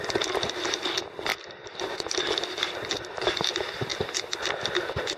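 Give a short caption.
Crunching footsteps on the ground while hiking, an irregular run of sharp clicks and crunches.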